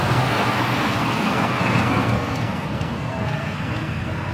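Street traffic with a vehicle passing close by, a swell of road noise that peaks about a half to one and a half seconds in and then fades.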